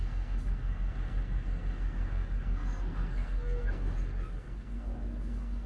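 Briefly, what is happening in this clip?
Heavy engine or machinery rumbling steadily with a fast, even throb.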